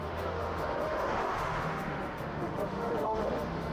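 Yuki Retro 100 scooter engine running as it rides slowly through traffic, with road and wind noise that swells about one and a half seconds in and then eases.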